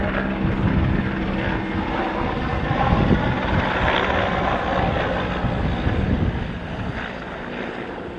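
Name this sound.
helicopter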